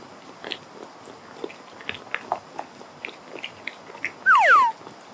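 A cat eating soft food from a plastic bowl: scattered quiet clicks and smacks of chewing and lapping. About four seconds in, a loud falling whistle-like tone lasts about half a second.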